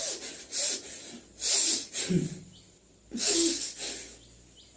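A man in a possession trance breathing out forcefully in four loud hissing, snorting bursts, some with a voiced sound under the breath.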